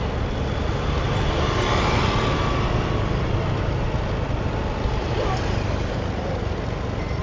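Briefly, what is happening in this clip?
Street traffic with motor scooters passing close by, their engines swelling and fading several times over a steady low rumble.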